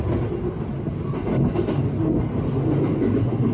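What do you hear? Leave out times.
ET122 diesel railcar running on the line, heard from inside the cab: steady engine and wheel rumble with clickety-clack over the rail joints.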